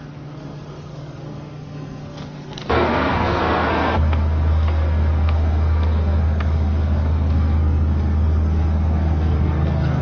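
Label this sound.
ship engine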